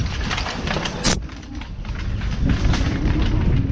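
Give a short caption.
Full-suspension downhill mountain bike rolling fast over a rocky dirt and gravel trail, heard from a helmet camera.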